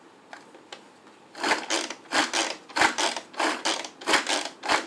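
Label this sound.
food chopper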